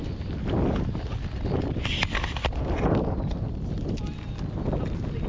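Wind buffeting an action camera's microphone as a low, steady rumble, with horses' hooves clopping on a gravel track.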